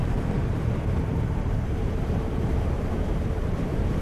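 Motorcycle engine running on the road under a steady low rumble of wind on the rider's microphone.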